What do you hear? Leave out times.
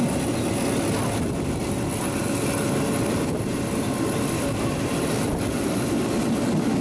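Diesel passenger train running, heard at an open carriage window: a steady rumble of wheels and engine mixed with wind.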